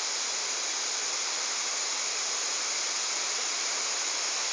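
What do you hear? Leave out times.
Waterfall and stream rushing over rocks, a steady loud noise of running water that grows slightly louder.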